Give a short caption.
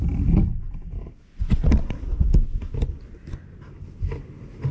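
Handling noise on the recording device's microphone: a low rumble with scattered knocks and clicks as the phone or camera is picked up and repositioned.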